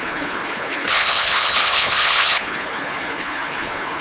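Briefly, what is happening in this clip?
Flour-battered alligator pieces deep-frying in hot oil: a steady sizzle, cut off and resumed abruptly several times at different levels.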